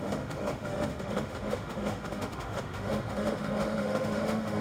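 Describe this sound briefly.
Vehicle engines running at close range.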